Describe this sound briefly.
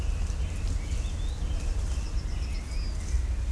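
Woodland birdsong: several songbirds chirping and calling, one repeating a short high trill a few times, over a steady low background hum.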